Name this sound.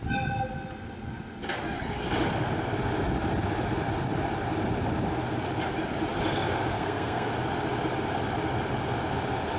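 diesel railcar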